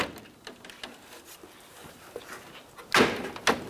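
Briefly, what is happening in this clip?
Plastic front grille assembly being pressed onto a Ford Flex.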